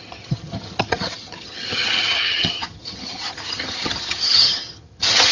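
Cardboard box being handled and opened: two light knocks, then stretches of rubbing and scraping cardboard, the loudest near the end.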